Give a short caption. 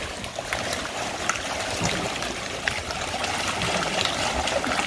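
Fish splashing and churning at the water's surface while they feed, a steady watery patter like a trickle.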